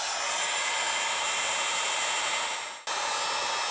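Electric heat gun blowing steadily, a fan rush with a faint whine, used to shrink heat-shrink tubing over a crimped lug on a red cable. The sound cuts out briefly about three seconds in, then resumes.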